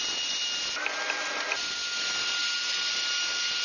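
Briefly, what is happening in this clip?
Electric router with a 2 mm bit cutting circular grooves in plywood. Its motor runs with a steady high whine over a hiss, and the pitch shifts briefly several times.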